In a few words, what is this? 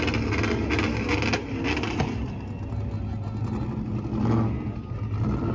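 truck engine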